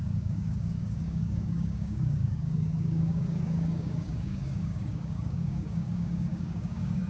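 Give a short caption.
A motor vehicle engine running steadily, a low unbroken hum.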